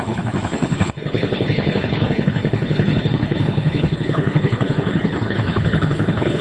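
Boeing CH-47 Chinook tandem-rotor helicopter flying low past, its rotors beating in a rapid, even rhythm. The sound breaks off for an instant about a second in, then picks up again.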